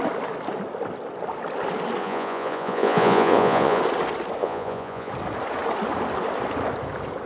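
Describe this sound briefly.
Small sea waves washing and lapping.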